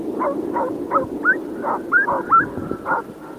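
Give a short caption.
Estonian hounds baying at a distance.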